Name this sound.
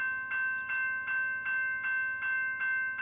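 crossing bell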